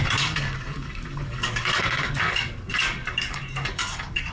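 Irregular clinking and rattling of hard objects, like metal or crockery knocked together, in several short bursts, some with a brief ringing tone.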